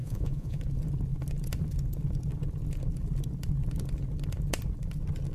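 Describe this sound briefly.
Open fire burning, with irregular crackles and pops throughout and a few sharper snaps, over a steady low rumble.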